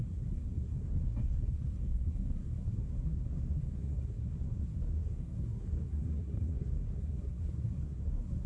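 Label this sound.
wind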